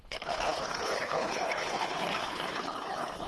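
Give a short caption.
Skateboard on cast bronze trucks and bronze wheels.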